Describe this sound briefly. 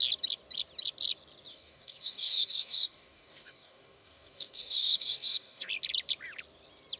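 A lark singing, the bird known to Arab hunters as mutawwaq or zar'i al-walwal.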